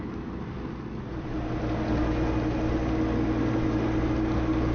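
Trailed Grimme potato harvester and its tractor running with a steady mechanical hum while lifting potatoes. A steady tone comes in and the sound grows louder about one and a half seconds in.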